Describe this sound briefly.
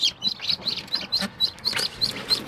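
Newly hatched domestic chicks peeping.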